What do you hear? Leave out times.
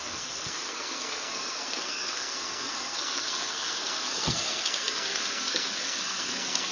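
Several HO-scale model trains running at once on a track layout: a steady whir of small electric motors and wheels rolling on the rails, swelling and fading slightly as locomotives pass.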